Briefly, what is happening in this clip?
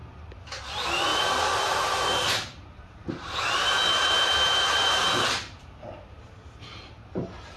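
Cordless drill driving screws into a 2x6 lumber frame.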